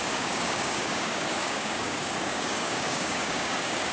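Floodwater rushing through the open gates of a river barrage: a steady, loud rush of churning, turbulent water from a river in high flood discharge.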